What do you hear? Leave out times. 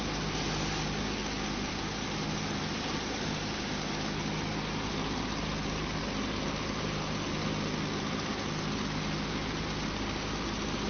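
Twin Wright R-2600 radial engines of a North American B-25 Mitchell bomber droning steadily in cruising flight, heard from inside the cockpit as a deep, even hum.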